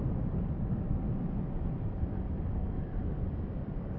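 Suzuki GSX-R600 sportbike's inline-four engine running steadily at cruising speed, mixed with wind and road noise.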